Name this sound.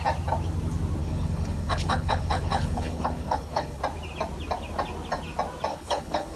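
hen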